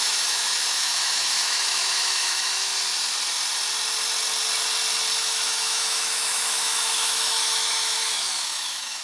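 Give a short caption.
Electric drill motor spinning up and running steadily, driving a centre drill into a phosphor bronze bush at an angle.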